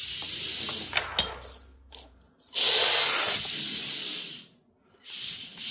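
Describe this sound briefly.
WLToys K969 mini RC drift car driving and drifting in bursts of throttle.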